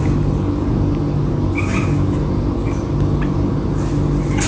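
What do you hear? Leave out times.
Steady low background rumble and hum.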